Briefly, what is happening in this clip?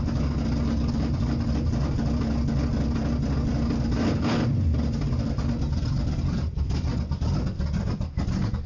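1973 Chevrolet truck's 454 big-block V8, fitted with a Big Mutha Thumpr cam and glass-pack mufflers on a full exhaust, running loud just after a cold start.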